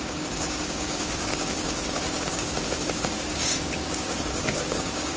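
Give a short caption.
Pen tip scratching on paper in quick, repeated hatching strokes, faint over a steady low hum.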